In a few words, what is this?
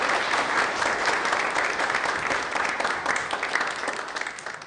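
applause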